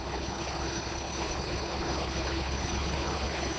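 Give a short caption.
Heavy truck's diesel engine pulling hard at steady revs on a steep dirt climb under a load of about 50 tonnes, heard from inside the cab, with a steady high whine over the engine note and a few light knocks.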